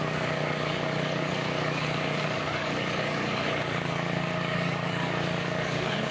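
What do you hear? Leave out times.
A small engine running with a steady, unchanging hum while a spinning chair-swing ride turns, with people's voices mixed in.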